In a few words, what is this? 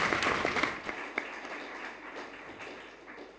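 audience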